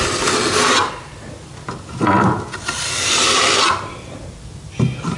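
Steel plastering trowel scraping wet Easi-Fill filler across a wall in a few strokes, feathering the patch out to its edges.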